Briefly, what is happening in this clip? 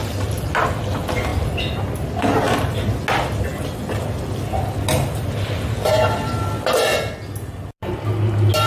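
Prawns and green chillies sizzling in oil in a nonstick frying pan, stirred with a metal spoon that scrapes and knocks against the pan again and again.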